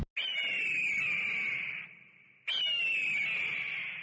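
Hawk screech, twice: each scream starts high, falls in pitch, then holds and fades, the first about a third of a second in and the second just under three seconds in.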